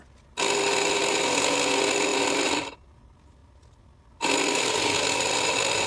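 Small electric motor of a home-built cork lathe spinning a rod handle, switched on twice for about two seconds each time and cut off between runs: a steady whine that starts and stops sharply.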